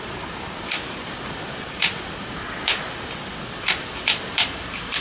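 Sharp, short clicks from a hand-held Xiaomi Mijia electric screwdriver being handled and turned, about nine in all: single clicks about a second apart, then a quicker run near the end. No motor is heard.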